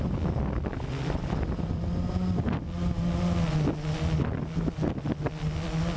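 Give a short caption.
Drone's electric motors and propellers buzzing close to the onboard camera, the pitch dropping and rising several times as the throttle changes.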